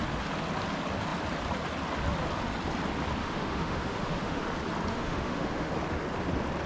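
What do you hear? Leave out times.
Creek water flowing, a steady rushing.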